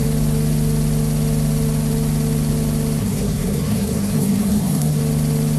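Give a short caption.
Steady electrical hum under even hiss, with nothing else: the background noise of a silent Super 8 film transfer.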